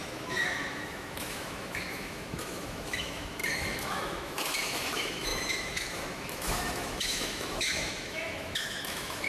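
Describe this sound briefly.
Badminton rackets striking a shuttlecock, sharp repeated hits during rallies, echoing in a large hall, with indistinct voices in the background.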